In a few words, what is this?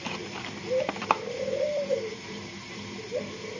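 dove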